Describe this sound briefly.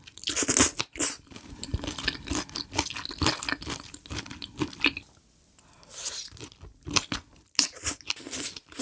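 Close-miked chewing with crunchy bites, coming in several bouts with short pauses between them.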